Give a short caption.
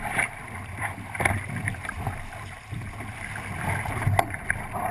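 Water rushing and slapping against the hull of a 29er sailing skiff under way, with wind noise and irregular knocks and slaps throughout.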